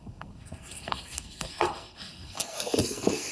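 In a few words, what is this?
food packaging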